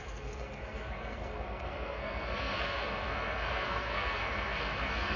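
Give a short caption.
Diesel freight locomotives approaching.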